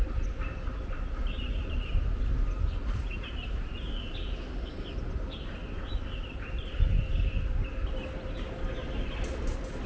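Small birds chirping in short repeated notes, over a steady low outdoor rumble and a faint steady hum.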